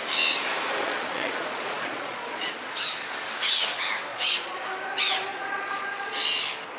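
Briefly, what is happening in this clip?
Seagulls giving short, harsh squawking calls, about seven in a row at irregular intervals.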